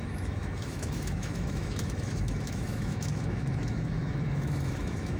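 Steady low rumble of a car's engine and tyres driving slowly along a street, heard from inside the car.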